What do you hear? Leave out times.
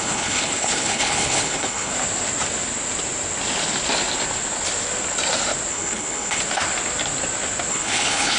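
Insects chirring in a steady high drone.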